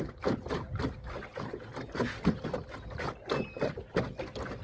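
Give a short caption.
Small waves slapping irregularly against a canoe's hull while under way, over a faint steady whine from a Torqeedo Travel 1103 electric outboard motor.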